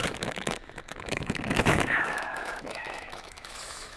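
Small plastic building bricks poured out of a plastic bag into a stainless steel bowl: a dense clattering rattle of pieces hitting the metal and each other, loudest about two seconds in, with the bag crinkling. Just after the peak the bowl gives a short metallic ring.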